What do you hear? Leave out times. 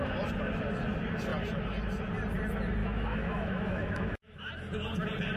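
Crowd babble in a large hall.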